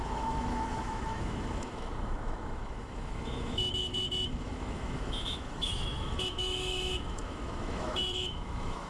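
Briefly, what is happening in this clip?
Honda SP 125 motorcycle riding at steady speed: the single-cylinder engine runs under a constant rush of wind and road noise.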